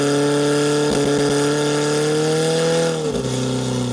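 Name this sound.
fire pump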